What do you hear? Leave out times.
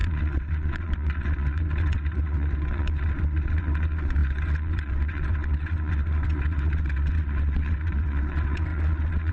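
Steady wind buffeting and road rumble on a seat-post-mounted GoPro Hero 2 camera on a moving bicycle, a loud, even low rumble with a hiss above it.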